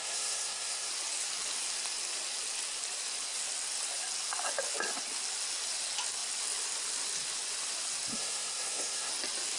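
Tomato stew base frying in a nonstick pan, a steady sizzle, with a brief cluster of light knocks a little past halfway.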